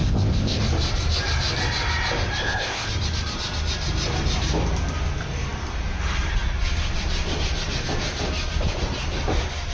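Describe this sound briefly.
Hand wet-sanding of a car fender with a sanding sponge.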